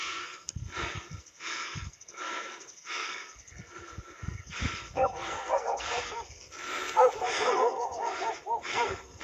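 Quick, even panting of a person climbing a steep snow slope on foot, a breath about every half second. From about halfway a wavering, whistle-like tone rides over the breaths.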